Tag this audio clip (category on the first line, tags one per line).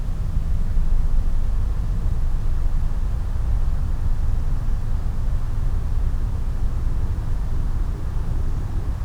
Soundscapes > Nature
phenological-recording
alice-holt-forest
natural-soundscape
nature
soundscape
meadow
field-recording
raspberry-pi